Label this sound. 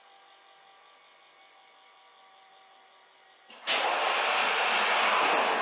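diesel engine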